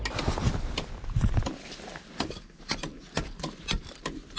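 A metal hand digging tool striking rock, chipping at a crack to free iron nails stuck in the stone. Sharp knocks come about twice a second from about one and a half seconds in, the first a duller, heavier thump, after some rustling handling noise.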